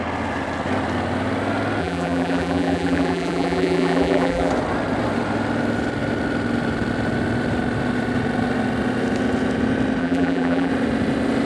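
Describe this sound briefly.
Yamaha Ténéré 700's 689 cc parallel-twin engine under way on the road.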